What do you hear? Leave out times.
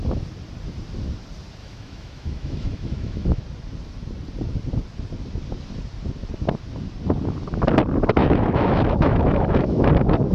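Strong wind buffeting the microphone over rough ocean surf breaking on a rocky shore.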